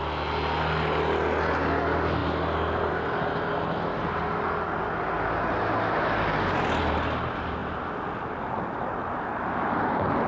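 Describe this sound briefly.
City street traffic: motor vehicles pass one after another, each swelling and fading.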